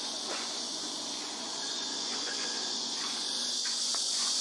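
A steady, high-pitched chorus of insects chirring in the grass, with a few faint clicks.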